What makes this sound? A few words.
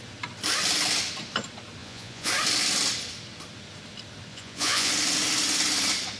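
impact wrench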